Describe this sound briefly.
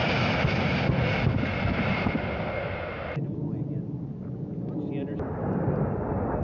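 A-10 Thunderbolt II's twin TF34 turbofan engines whining on a low pass.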